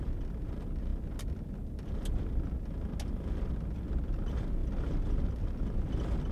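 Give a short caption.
Car being driven, heard from inside the cabin.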